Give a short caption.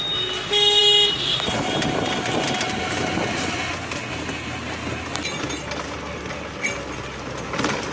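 Street traffic heard from an open e-rickshaw riding along a busy road.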